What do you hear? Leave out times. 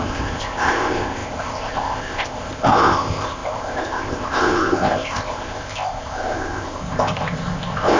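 Water sloshing and splashing as a person wades through a flooded brick-lined mine tunnel, with irregular splashes and knocks throughout.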